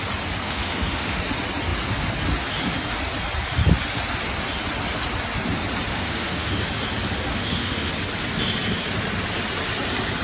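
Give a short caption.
Steady rushing hiss of falling water.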